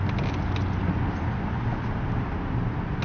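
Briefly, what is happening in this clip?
Steady low rumble of city road traffic.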